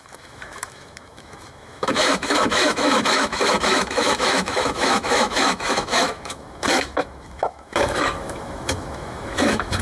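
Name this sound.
hand saw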